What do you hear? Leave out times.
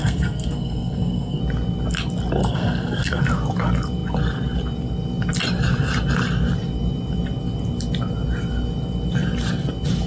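A person chewing fufu and meat close to the microphone, with frequent short mouth clicks, over a steady low hum.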